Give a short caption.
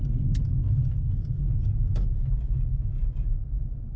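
Volkswagen Fox's 1.2-litre three-cylinder petrol engine running at low speed.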